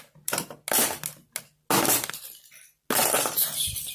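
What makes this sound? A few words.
toy handling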